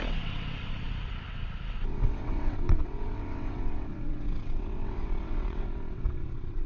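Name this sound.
dirt bike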